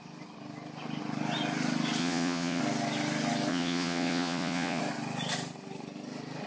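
Gasoline walk-behind lawn mower engine running steadily, its level dipping briefly near the start and again about five and a half seconds in.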